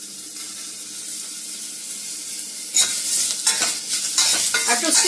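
Sliced onions sizzling steadily as they fry on a high flame in a stainless-steel pot. A spoon stirs them, clinking and scraping against the pot several times from about three seconds in.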